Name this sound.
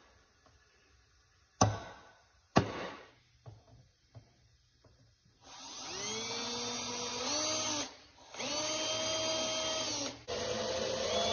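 drill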